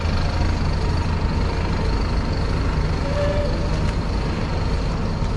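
Heavy vehicle engine running steadily with a low, even rumble.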